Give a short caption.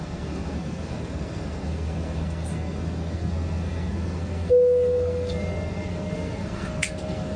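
Cabin noise of an Embraer E190 climbing out, from a window seat.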